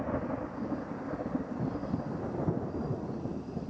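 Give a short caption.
Thunder rolling and rumbling.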